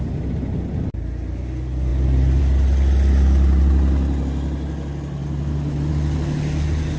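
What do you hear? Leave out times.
Diesel engine of a Mercedes-Benz O305 city bus running, heard from inside the cabin.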